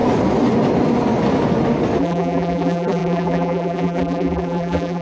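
Passenger train rolling along the track, heard from aboard: a steady rumble with a few sharp clicks from the wheels on the rails. It slowly gets quieter near the end.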